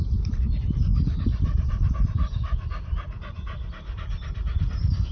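Dog panting rapidly and rhythmically close to the microphone, about four to five breaths a second, over a heavy low rumble on the microphone.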